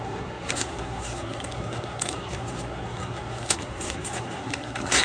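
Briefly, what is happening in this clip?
Plastic shrink wrap being picked at, torn and peeled off a Blu-ray case. A few faint clicks come first.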